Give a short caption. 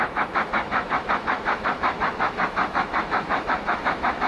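Steam locomotive exhaust.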